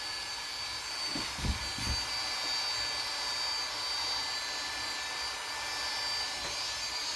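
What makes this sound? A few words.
hair clipper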